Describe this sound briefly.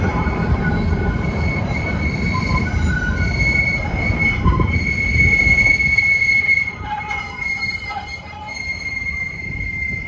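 Freight train rolling past with its wheels squealing in a steady high tone.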